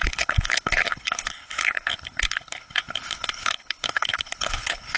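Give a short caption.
A GoPro strapped to a dog's neck knocking and rubbing against the dog's fur and collar as it moves: a dense, irregular run of clicks, rattles and scrapes.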